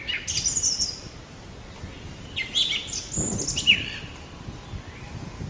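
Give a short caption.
Black-capped chickadee calling.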